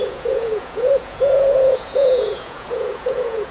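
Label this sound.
birds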